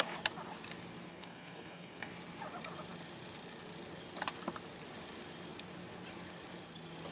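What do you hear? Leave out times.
Steady high-pitched chorus of crickets in a field, with a few brief sharp ticks scattered through it.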